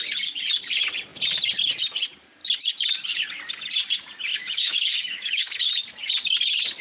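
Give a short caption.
A flock of budgerigars chattering and chirping all together, a dense, continuous warble of many birds at once, dropping off briefly a couple of times.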